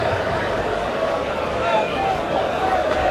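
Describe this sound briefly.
Steady background murmur of a cricket crowd in the stands, with faint distant voices and no single loud event.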